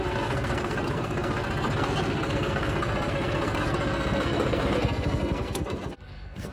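Diesel engine of a John Deere tractor running steadily with a fast even beat as it drives across a field. About six seconds in the sound drops suddenly and becomes quieter.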